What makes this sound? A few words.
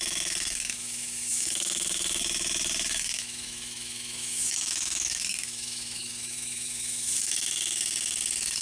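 engraving tool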